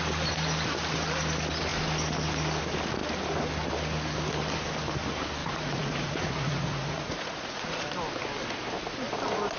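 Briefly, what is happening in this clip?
Outdoor ambience on a forest trail.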